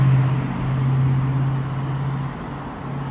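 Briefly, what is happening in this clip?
Road traffic: cars passing one after another, their tyre noise swelling and fading.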